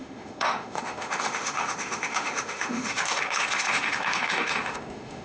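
Metal spoon stirring a thick spice paste in a small ceramic bowl: a sharp knock about half a second in, then a quick run of clinks and scrapes against the bowl for about four seconds that stops well before the end.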